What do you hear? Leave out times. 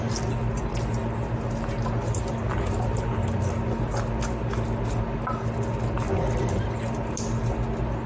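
A hand squeegeeing water off a wet newborn bulldog puppy's coat: soft wet squishing with scattered small clicks, over a steady low hum.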